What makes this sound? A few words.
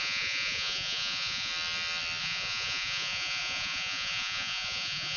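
nail grinder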